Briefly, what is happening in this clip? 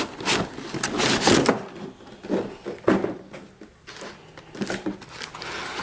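Cardboard box being opened by hand: the flaps and packaging inside scraping, rustling and knocking in irregular bursts.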